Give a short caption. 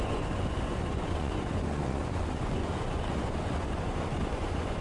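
Yamaha Tracer 9 GT three-cylinder motorcycle cruising at a steady speed: a constant rush of wind over the microphone with engine and tyre noise beneath, and a faint whine that wavers in pitch now and then.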